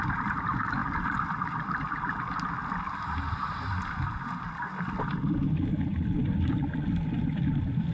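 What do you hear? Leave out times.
Scuba regulator breathing heard underwater: slow breaths.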